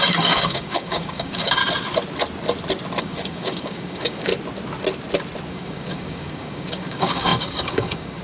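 Bearded dragon crunching a cockroach: a run of sharp, irregular crackles and clicks, thickest in the first second and again near the end.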